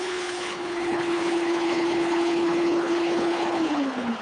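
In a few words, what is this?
shop vacuum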